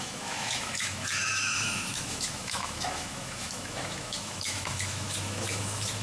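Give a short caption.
A white-nosed coati foraging on a tiled patio: scattered light clicks and ticks of its claws on the tile and of it nibbling food.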